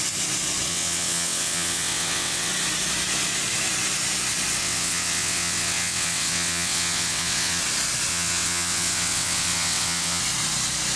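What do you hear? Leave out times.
Hot water pressure washer running steadily: a low machine drone under the loud hiss of the high-pressure spray jet striking a concrete floor.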